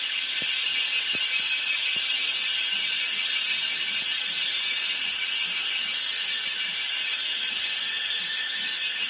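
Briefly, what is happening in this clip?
Steady, high-pitched insect chorus, a dense shimmering drone that holds without a break.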